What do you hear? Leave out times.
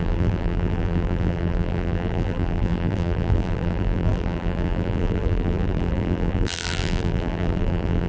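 A DEMU passenger train running along the track, heard from its open doorway: the steady drone of the train and its wheels on the rails.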